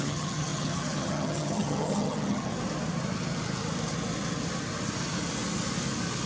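Steady, loud background noise of motor traffic, swelling slightly a second or two in and easing near the end.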